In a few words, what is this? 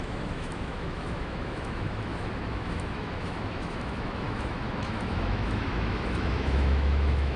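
traffic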